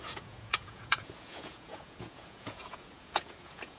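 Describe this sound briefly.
Scattered sharp clicks and light taps of small objects being handled and set down on a wooden tabletop.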